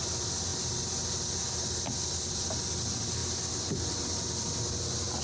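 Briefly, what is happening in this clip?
Steady high-pitched drone of insects in the trees, over a low hum, with a couple of faint clicks as barnacles are picked off a piece of driftwood by hand.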